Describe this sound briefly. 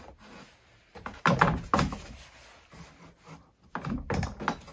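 Ski-Doo Expedition Sport muffler knocking and scraping against the snowmobile's chassis and engine-bay parts as it is worked back into place by hand: irregular scrapes with several louder thuds.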